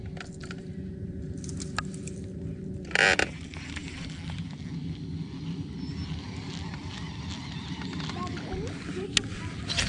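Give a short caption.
Sounds of fishing from a boat with a baitcasting rod.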